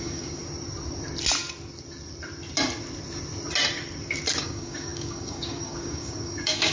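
Pieces of raw pork being put into a metal pot of heating water, giving about six sharp knocks at uneven intervals over a steady low hum.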